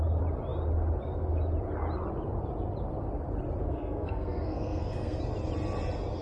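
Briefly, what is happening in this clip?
Outdoor background of faint bird chirps over a steady low rumble.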